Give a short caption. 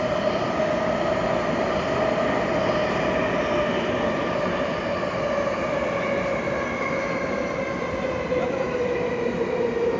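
Interior running noise of a Saitama Rapid Railway 2000 Series subway car: the IGBT-VVVF traction motors whine over the rumble of wheels on rail. The whine slowly falls in pitch as the train slows on its approach to a station.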